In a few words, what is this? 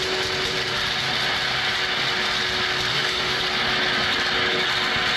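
blender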